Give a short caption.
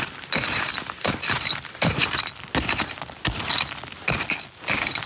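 A geologist's rock pick striking and scraping loose sandstone rubble.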